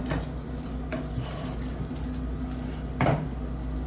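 A spoon stirring cooked sausage and rice in a pot: faint soft scrapes and ticks, with one louder clink a little after three seconds. A low steady hum runs underneath.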